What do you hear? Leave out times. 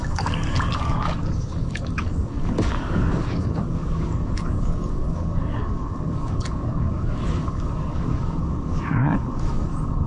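Water sloshing and dripping at the side of a kayak as a crappie is let go into the water and a paddle is dipped.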